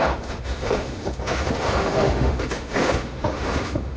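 Plastic bags and wrapping rustling and crinkling as items are handled and packed into a cardboard box, in a string of short, irregular rustles.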